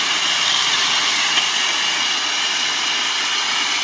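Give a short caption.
Kubota M6040SU tractor's diesel engine running steadily, with a few brief knocks.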